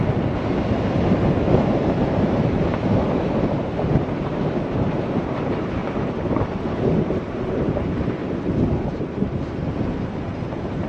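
A vehicle driving on a dirt and gravel road: an uneven rumble of tyres and road noise, mixed with wind noise.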